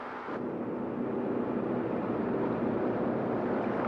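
High-pressure water hoses spraying onto beach rocks to wash off crude oil: a steady rushing hiss of water that swells up about half a second in and holds.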